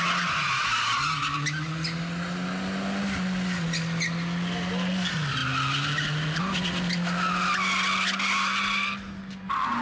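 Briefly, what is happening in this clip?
Cars drifting with their tires spinning and squealing loudly, engines held at high revs with the pitch swinging up and down. Later an engine revs up in several quick rising sweeps.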